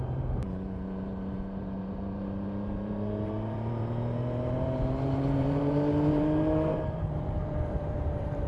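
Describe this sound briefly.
Yamaha MT-09's 890 cc inline-three engine through an Akrapovic exhaust with the dB-killer in, under way with wind noise.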